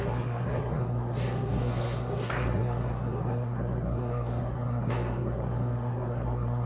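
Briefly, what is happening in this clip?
A steady low hum throughout, with a few faint, brief scrapes or rustles over it.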